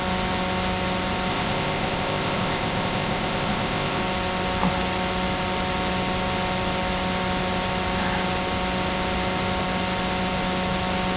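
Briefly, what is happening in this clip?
Steady electrical hum and hiss from the recording itself.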